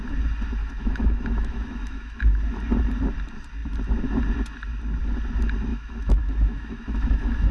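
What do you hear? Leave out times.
Dog sled moving over snow: a steady rushing and scraping from the runners, with wind buffeting the microphone in a heavy, uneven rumble.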